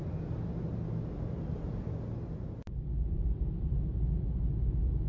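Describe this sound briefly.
Low, steady rumble of a car ferry's engines and hull.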